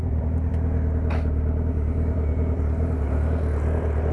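Sport motorcycle's inline-four engine idling steadily at a standstill, a low, even note through an aftermarket exhaust.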